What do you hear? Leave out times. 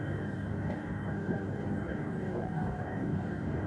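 Class 357 electric multiple unit running, heard from inside the carriage: a steady hum with several steady high whining tones over the low rumble of the wheels on the track, and a few light clicks.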